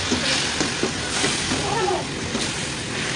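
Spice paste and tomato sizzling in a non-stick wok, with the spatula knocking now and then as it stirs, and a short cat meow about halfway through.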